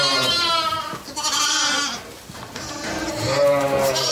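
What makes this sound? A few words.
lamb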